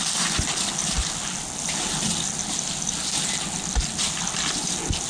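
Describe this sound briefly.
Footsteps and rustling in dry grass and leaf litter as someone walks up a grassy slope.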